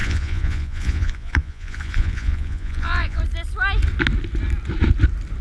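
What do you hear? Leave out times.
Storm wind buffeting the microphone in a blizzard: a heavy, uneven low rumble.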